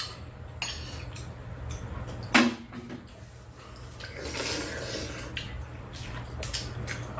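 Metal spoons and chopsticks clinking against soup bowls and a metal tray as two people eat, in scattered light clicks with one louder knock a little under two and a half seconds in.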